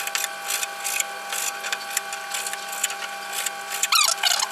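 Kitchen knife chopping raw chicken on a plastic cutting board: a run of light, irregular taps over a faint steady hum. About four seconds in, louder high, warbling chirps start up.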